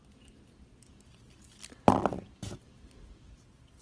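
Small plastic action-figure parts being handled and pressed as a holster piece is worked onto the figure: faint ticks and rubbing, with a louder clack about two seconds in and a shorter knock just after.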